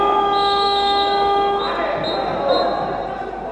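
Arena horn sounding one steady, buzzy tone for about two seconds, the signal stopping play for a team timeout in a water polo match.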